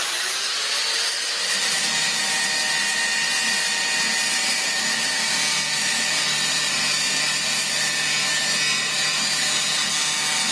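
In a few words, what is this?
angle grinder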